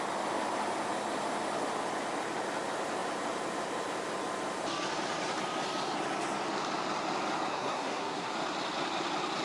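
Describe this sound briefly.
A Montreal Locomotive Works MX627 diesel-electric locomotive working under load as it hauls a passenger train, heard from a carriage window behind it: a steady, loud engine sound mixed with wind and rolling noise.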